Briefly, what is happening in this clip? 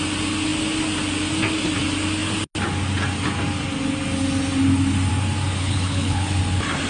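JCB 205 excavator's diesel engine running steadily.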